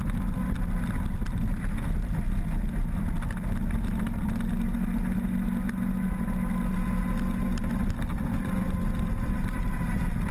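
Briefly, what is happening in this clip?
Engine of an off-road vehicle running continuously, heard close, as it drives along a dirt trail.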